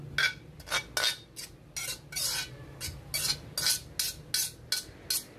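A utensil scraping and clinking against a pan in quick repeated strokes, about two or three a second, as the cooked pork heart stir-fry is scooped out.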